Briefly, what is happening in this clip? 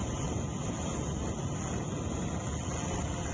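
Multirotor drone's motors and propellers whirring steadily, heard from a camera mounted on the drone, with wind on the microphone.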